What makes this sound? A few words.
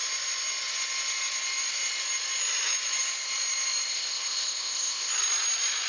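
belt sander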